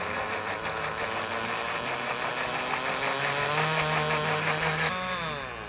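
Electric countertop blender running steadily, puréeing raw oysters with their juice and olive oil, its motor pitch creeping slightly upward. Near the end it is switched off and spins down with a falling whine.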